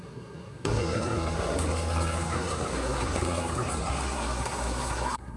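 Water boiling hard under a metal steamer basket of dumplings on a gas stove, a steady rushing bubble and hiss with a low rumble. It starts suddenly about half a second in and cuts off sharply near the end.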